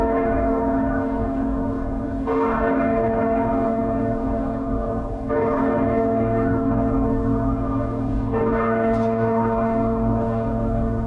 2 DPA 4060 recording the Midnight bells of the Munster Ulm
Ulm, Germany, December 2014